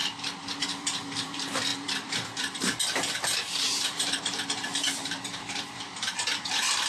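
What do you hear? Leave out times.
Utensil beating raw egg in a small bowl.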